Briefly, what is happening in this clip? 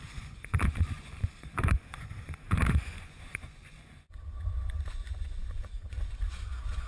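Skis running through powder snow and wind buffeting an action camera's microphone, heard as irregular loud bursts of rough noise.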